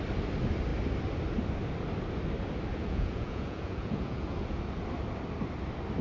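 Ocean surf breaking on a sandy beach, a steady rush, mixed with wind rumbling on the microphone.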